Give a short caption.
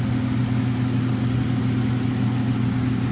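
Steady low machine hum, with faint sizzling from a pan of simmering chicken liver adobo and a few light taps of a wooden spoon against the pan.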